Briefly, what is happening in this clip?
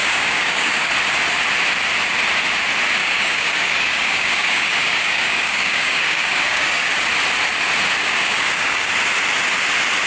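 Heavy rain falling steadily on a metal roof, an even hiss at a constant level throughout.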